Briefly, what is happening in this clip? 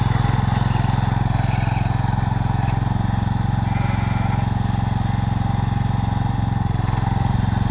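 1967 Cub Cadet 122 garden tractor's single-cylinder engine running steadily while its front loader scoops sand.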